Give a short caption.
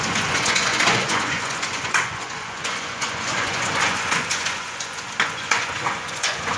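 Heavy rain pouring onto a paved courtyard: a steady hiss with frequent sharp, irregular hits from the ground and nearby surfaces.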